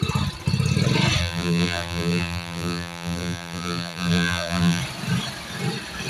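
Hero Splendor Plus single-cylinder four-stroke motorcycle engine running at idle, its sound swelling and easing unevenly. It is being test-run after new piston rings and a rebuilt head were fitted to cure white exhaust smoke.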